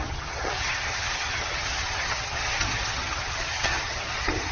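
Spring onions and spices frying in oil in a kadai, giving a steady sizzle. A few light clicks of a spoon against the pan come in the second half.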